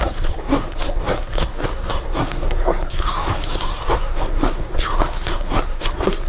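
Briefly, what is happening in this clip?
Close-up crunching and chewing of shaved ice dusted with matcha powder.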